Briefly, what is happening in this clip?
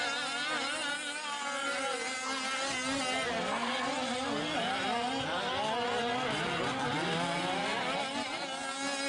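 Several 1/5-scale gas RC trucks' small two-stroke engines running hard together, their overlapping pitches rising and falling as throttles open and close.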